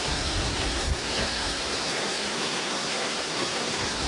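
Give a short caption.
A tall waterfall of about 100 metres of free fall, heard from close to its base: a steady, loud rush of falling water, with brief low thumps now and then.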